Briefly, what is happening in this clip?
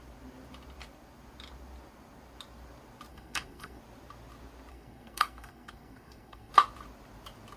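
Scattered sharp clicks and taps of hand tools against the small plastic and metal parts of a cordless stick vacuum's motor unit as it is taken apart, irregular, with a few louder knocks among them.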